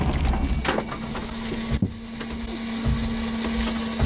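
Crash aftermath heard from inside a Hyundai i20 R5 rally car's cabin as it runs off the road into grass and brush: crackling and crunching, one sharp knock about one and a half seconds in, then a steady low hum.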